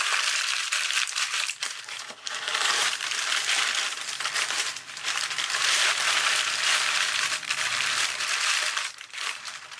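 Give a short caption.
Crumpled brown kraft packing paper being pulled out of a cardboard box and crushed in the hands. It makes loud crinkling and rustling in long stretches, with a few brief pauses.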